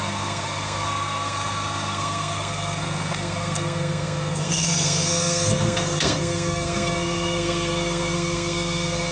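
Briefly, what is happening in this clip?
International DuraStar 4300 diesel truck engine idling steadily.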